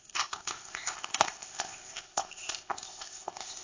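Plastic shrink wrap on a Blu-ray case crinkling and crackling as it is picked at and torn open: a quick, irregular run of sharp crackles.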